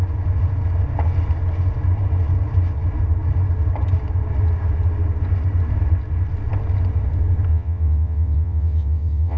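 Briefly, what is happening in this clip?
Car cabin noise while driving on a wet road: a steady low rumble of tyres and engine.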